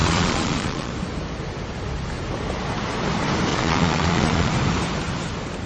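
Sea waves breaking and washing against rocks along a rocky shore. The surf surges loudest at the start, eases off, then swells again about four seconds in.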